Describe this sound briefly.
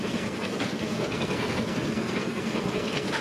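Footplate noise of GWR Hall class 4-6-0 steam locomotive 6990 Witherslack Hall running along the line.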